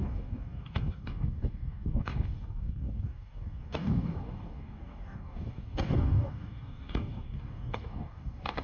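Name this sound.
fireworks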